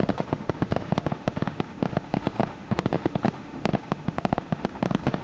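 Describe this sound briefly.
Fireworks display.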